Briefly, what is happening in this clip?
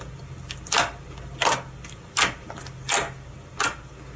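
Homemade borax slime squeezed and poked with fingers, giving sharp clicking pops as trapped air bursts.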